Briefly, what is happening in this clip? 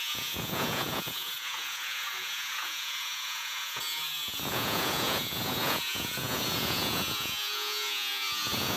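Corded angle grinder with a cut-off disc cutting across a corrugated steel decking sheet.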